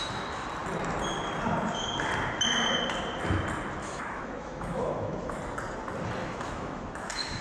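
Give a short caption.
Table tennis rally: the ball clicking back and forth off the bats and the table.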